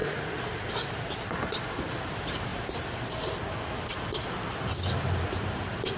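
Hands mixing ground pork and ground turkey in a stainless steel bowl: soft squishing of the meat with scattered light clicks and taps against the bowl.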